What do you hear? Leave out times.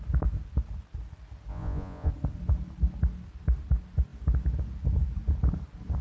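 Handling noise on a handheld phone's microphone: a low rumble with many irregular soft knocks and thumps.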